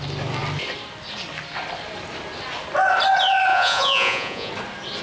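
A rooster crowing once, starting about three seconds in and lasting just over a second, its call ending on falling notes.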